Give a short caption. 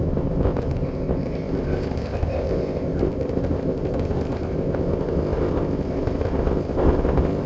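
Trail motorcycle engine running while riding, mostly buried under heavy wind buffeting on the microphone.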